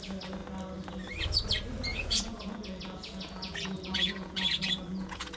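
A flock of budgerigars chattering: many quick, short chirps and warbles tumbling over one another, over a steady low hum.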